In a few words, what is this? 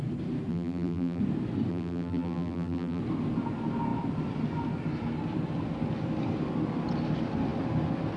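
drum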